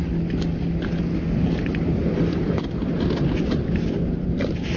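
A steady low hum under wind rumbling on the microphone, with scattered light clicks and knocks of gear being handled.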